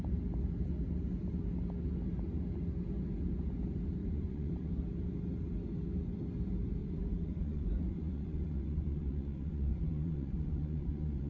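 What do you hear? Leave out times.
Cabin noise of a Boeing 737-800 airliner taxiing: its CFM56 jet engines at low taxi power give a steady low rumble.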